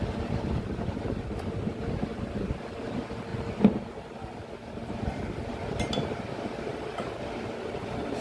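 A couple of sharp clinks, about 4 s and 6 s in, as the parts of a Honda City alternator, the housing and its removed rotor, are handled and set down on a wooden bench. A steady low rumble runs underneath.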